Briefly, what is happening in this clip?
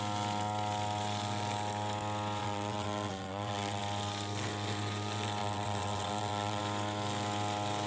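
Backpack brush cutter's petrol engine running at high speed as the blade cuts grass, a steady high drone whose pitch dips briefly a few times as the blade takes a load of grass.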